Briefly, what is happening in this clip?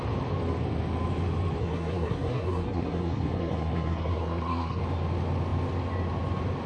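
Cummins ISL9 diesel engine of a NABI 40-SFW transit bus, heard from on board over a steady low drone.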